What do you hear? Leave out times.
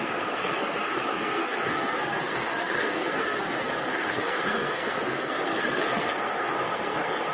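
Steady rush of a shallow river running over stones.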